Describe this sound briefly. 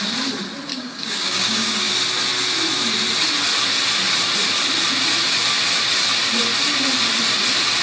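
LEGO Technic electric motors and gear train spinning the model car's wheels at speed, a steady high whirring grind.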